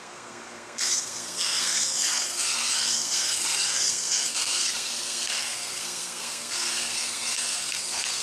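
Aerosol spray paint can spraying red paint in a long steady hiss that starts about half a second in, wavering as the can is swept back and forth over the emblem.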